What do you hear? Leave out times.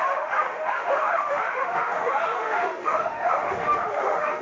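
A chorus of many harnessed sled dogs barking and yipping nonstop, the noise of a team waiting in harness to start a run.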